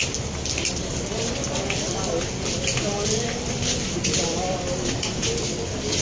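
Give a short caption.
Busy market street ambience: faint background chatter from passers-by over a steady hiss, with scattered sharp ticks and clicks.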